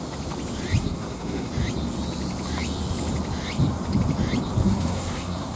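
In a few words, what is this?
insect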